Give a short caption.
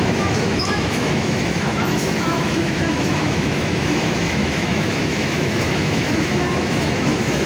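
Freight train passing at speed behind WDM3D and WDG-3A diesel locomotives.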